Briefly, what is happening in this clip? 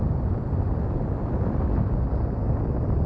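Steady wind buffeting on the microphone mixed with tyre and road rumble, moving over asphalt at about 37–38 km/h.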